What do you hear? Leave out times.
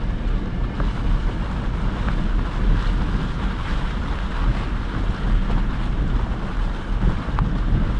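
Steady wind noise buffeting the microphone, with a deep low rumble underneath, unbroken throughout.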